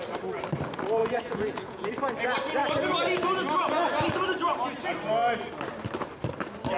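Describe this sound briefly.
Players' voices shouting and calling to each other during a soccer match, overlapping and too far off to make out, with a few sharp knocks of the ball.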